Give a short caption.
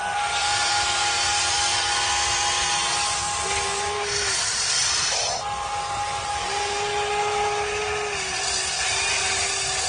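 Huina 580 RC excavator's electric motors whining as the arm and bucket work.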